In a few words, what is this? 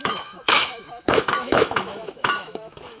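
gunshots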